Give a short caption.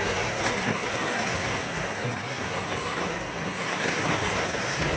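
Torrential rain pelting a car's roof and windshield, heard from inside the cabin as a dense, steady hiss.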